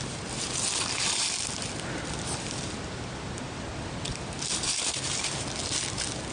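Dry grass and dead leaves rustling and crunching in several short swishes as a bug net is swept through them and feet step through the litter; the loudest swishes come about a second in and about four and a half seconds in.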